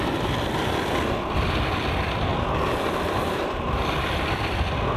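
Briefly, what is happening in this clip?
Board wheels rolling fast down an asphalt street: a loud, steady rumble of urethane wheels on rough pavement.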